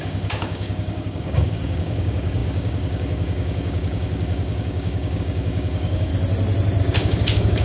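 Front-loading washing machine drum in its spin cycle with wet rags inside, giving a steady low motor-and-drum hum that pulses several times a second and grows a little louder toward the end. A few sharp clicks or knocks come through, about half a second in, at about one and a half seconds, and near the end.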